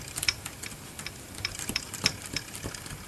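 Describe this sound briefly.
Aluminium foil crinkling in faint, scattered small clicks as fingers press a rubber stamp down onto a foil-covered tag.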